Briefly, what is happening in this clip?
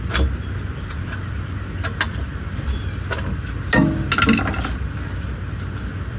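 A few sharp clanks and clicks of hand tools and hose clamps being handled during coolant-hose work on a semi truck.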